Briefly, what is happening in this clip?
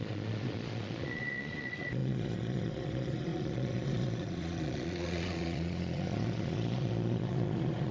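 Three supercars accelerating away in turn, their engine pitch falling and climbing: a Lamborghini Aventador's V12.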